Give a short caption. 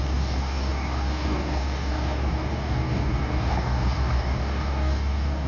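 Heavy diesel engines of a Caterpillar tracked excavator and a dump truck running steadily while the excavator digs and swings loads of earth into the truck.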